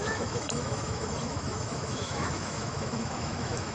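Insects buzzing steadily in the background with a thin, high, continuous whine, and a single sharp click about a second in.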